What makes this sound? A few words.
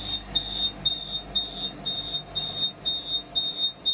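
piezo speaker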